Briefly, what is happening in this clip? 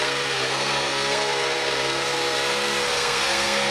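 Modified pulling tractor's twin supercharged engines running at full throttle under heavy load as it pulls the sled, a loud, steady engine note held throughout.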